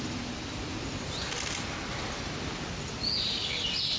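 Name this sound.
woodpecker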